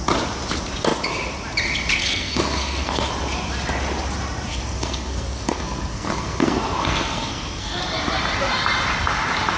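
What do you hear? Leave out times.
Tennis balls struck by rackets during a doubles rally.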